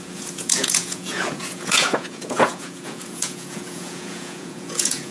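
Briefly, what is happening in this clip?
Irregular plastic clicks, knocks and light rattles as a GoPro Hero 3 in its clear plastic housing is handled and worked loose from its suction cup mount and packaging.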